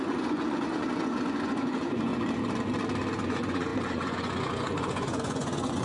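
A 1955 Chevrolet gasser's engine running loudly as the car rolls slowly past at low speed. Its steady note changes about two seconds in as the car draws alongside.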